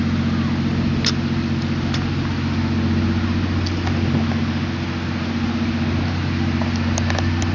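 An engine running steadily at a constant speed, a low even drone, with a few faint sharp clicks about a second in, about two seconds in and near the end.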